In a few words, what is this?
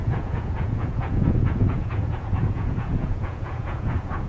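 train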